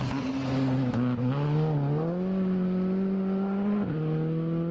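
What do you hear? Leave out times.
Rally car engines at full throttle, the revs climbing and dropping again and again through quick gear changes as the cars pass.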